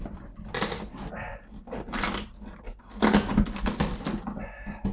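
Cardboard shipping box being opened by hand: scraping and tearing of cardboard and tape, with rustling packing paper, in several irregular bursts. The longest burst comes a little past halfway.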